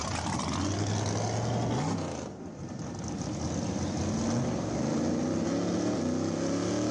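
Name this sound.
race car engine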